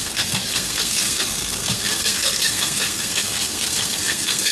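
Minced pork and ginger sizzling in a wok over a low flame, with a metal wok ladle scraping and clicking against the wok many times as it stirs.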